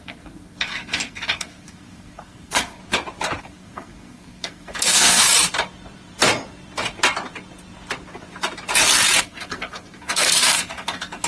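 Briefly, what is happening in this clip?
Ratcheting combination wrench with a swivel head turning a nut on a steel shelving rack: five short runs of ratchet clicking as the handle swings back, with single metal clicks and taps between them.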